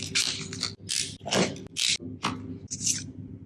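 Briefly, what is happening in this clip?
Cardboard box and paper packaging being opened and handled: a run of irregular rustles, crinkles and scrapes with a few sharp knocks.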